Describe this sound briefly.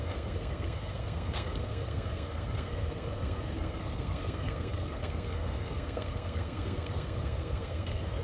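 Tea kettle whistling.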